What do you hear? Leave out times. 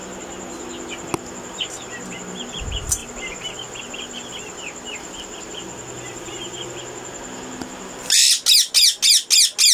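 Caged Alexandrine parakeet calling: a few faint chirps.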